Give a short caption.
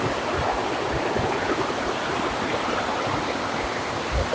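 Mountain waterfall and the streams that meet below it, a steady rushing of falling and flowing water.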